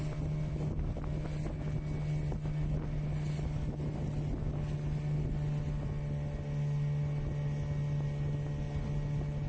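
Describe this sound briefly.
Fishing boat's engine running steadily at one unchanging pitch while the boat is under way on open sea, with wind and water noise underneath.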